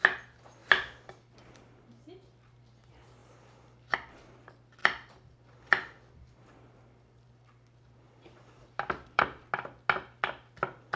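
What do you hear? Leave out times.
Knife chopping radishes on a wooden cutting board.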